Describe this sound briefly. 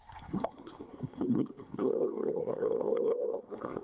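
Muffled water sloshing and bubbling as heard from underwater, in uneven surges with scattered sharp clicks.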